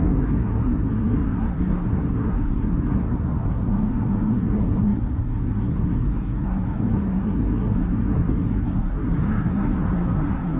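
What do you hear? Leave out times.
Straight-piped Jeep Grand Cherokee SRT's HEMI V8 heard from inside the cabin while cruising on the freeway, its exhaust drone stepping up and down in pitch several times with shifts and throttle changes.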